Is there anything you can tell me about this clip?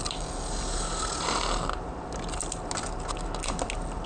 Sound effects > Objects / House appliances
A scotch tape dispenser pulling tape down and rip.